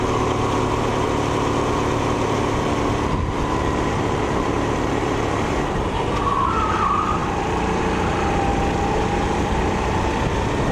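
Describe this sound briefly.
A 270 cc four-stroke kart engine running hard on track.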